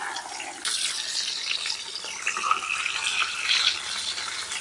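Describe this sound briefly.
Water splashing and trickling in several long stretches, with quieter gaps between them.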